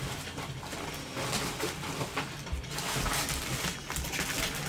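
Trading cards being handled: rustling, with a few sharp clicks about a second apart.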